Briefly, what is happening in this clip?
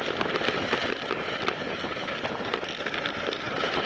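Wooden sled's runners scraping and rattling over packed, icy snow at speed: a loud, dense crackling clatter with wind on the microphone.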